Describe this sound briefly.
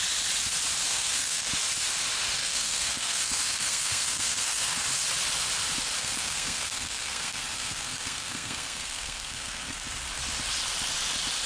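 Sauce-marinated meat sizzling on a ridged grill pan set on a wood stove: a steady frying hiss with scattered small pops.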